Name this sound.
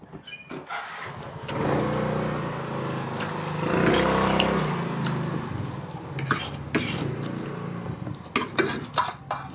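cutlery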